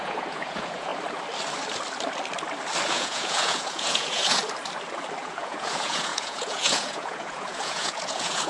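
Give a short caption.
Shallow stream water running over stones: a steady rushing, louder now and then.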